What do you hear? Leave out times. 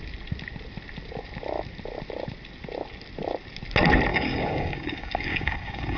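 Underwater sound picked up through a submerged camera: a faint low rumble with scattered sharp clicks, a quick run of soft knocks.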